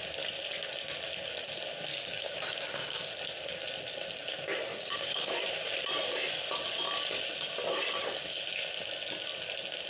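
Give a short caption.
Cumin seeds crackling in hot oil and ghee in a pressure cooker pot.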